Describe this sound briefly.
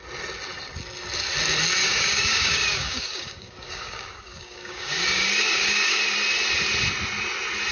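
Electric blender puréeing the mole ingredients.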